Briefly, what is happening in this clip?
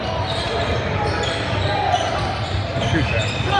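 Basketball game in a large gymnasium: a steady hubbub of players' and spectators' voices echoing in the hall, with a basketball bouncing on the hardwood and short knocks and clicks of play throughout.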